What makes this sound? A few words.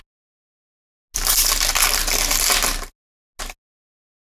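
foil wrapper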